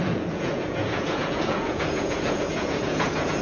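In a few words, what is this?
rail vehicle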